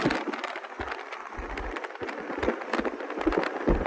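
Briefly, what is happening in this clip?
Wind buffeting the microphone at a moving car's window, with deep gusty rumbles and crackling over steady road and tyre noise.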